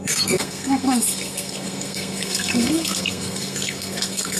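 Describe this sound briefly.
A thin stream of tap water runs into a stainless steel kitchen sink, with scattered sharp clicks and knocks as whole fish are handled and cut with scissors in the sink.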